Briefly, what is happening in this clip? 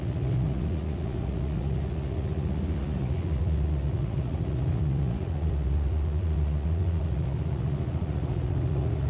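City transit bus engine and drivetrain heard from inside the cabin.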